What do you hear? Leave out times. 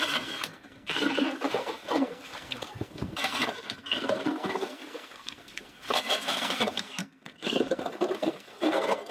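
Ice auger boring a hole through lake ice: uneven, machine-like grinding and churning that rises and falls as the auger cuts.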